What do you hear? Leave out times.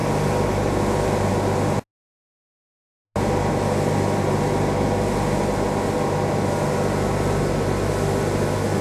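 Bag-filling and stitching packing machine running with a steady mechanical hum made of several fixed tones over a noisy whir.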